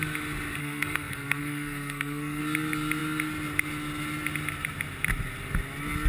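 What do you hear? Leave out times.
Snowmobile engine running while riding a snow trail, heard from on board. Its pitch rises and falls again and again as the throttle is worked, with sharp knocks from the sled jolting over bumps.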